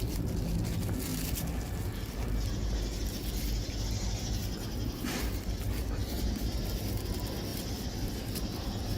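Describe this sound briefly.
Light rustling and soft taps of lemongrass leaves being folded and laid on a plate in a woven bamboo tray.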